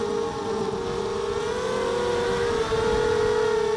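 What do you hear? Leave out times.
ZMR250 racing quadcopter's four brushless motors and propellers whining in flight, heard from the camera on board: several close tones that beat against each other.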